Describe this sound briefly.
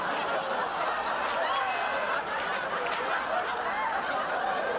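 Sitcom studio audience laughing: many voices in one sustained wave of laughter that holds steady throughout.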